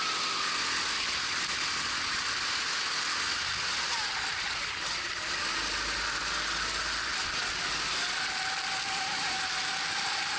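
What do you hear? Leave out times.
Racing kart's Honda GX270 single-cylinder four-stroke engine at racing speed, its pitch climbing steadily on the straights and dropping off sharply for the corners several times, over a constant rush of wind noise.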